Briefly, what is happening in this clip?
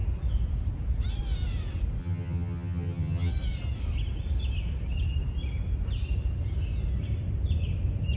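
Gray catbird calling.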